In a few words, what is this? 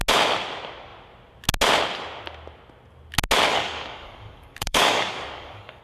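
pistol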